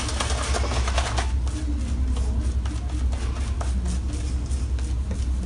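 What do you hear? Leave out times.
Boar-bristle shaving brush working shaving-soap lather on the face.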